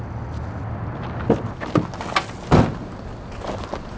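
A handful of sharp knocks, the loudest nearly three seconds in, over a steady low rumble.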